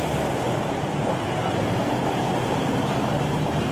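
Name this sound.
traffic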